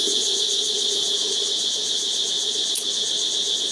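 Insects trilling in a steady, high-pitched, finely pulsing chorus, with one brief click about three seconds in.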